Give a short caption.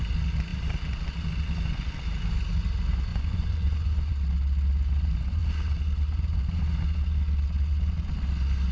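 Suzuki DR800 Big's big single-cylinder four-stroke engine running as the bike is ridden over a dirt track, the throttle shifting a little without big revs.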